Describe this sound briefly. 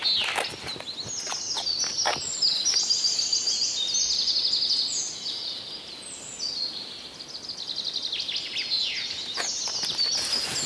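Small woodland birds chirping in quick, high trills, one phrase after another at varying pitch, with a few faint clicks in between.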